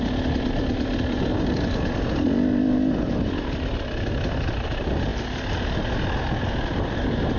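Dirt bike engine running, heard from on board while riding a rough sandy trail, over wind noise and the clatter of the bike. The engine pitch rises briefly about two seconds in, then settles.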